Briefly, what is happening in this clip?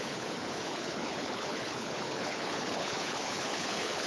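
River whitewater rapids rushing and churning around an inflatable raft as it rides through them: a steady, loud rush of water that swells a little now and then.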